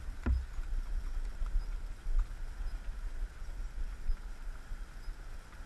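Horses walking on a dirt yard, heard through a low rumble of wind and movement on a horse-borne camera's microphone, with scattered hoof thuds. Two sharp knocks about half a second apart come at the start.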